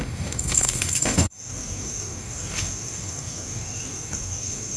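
Two kittens play-fighting on a fabric-covered sofa: soft rustling and scuffling of paws and bodies on the blanket. About one and a half seconds in, the sound cuts off abruptly, and afterwards a steady high-pitched trill runs faintly in the background.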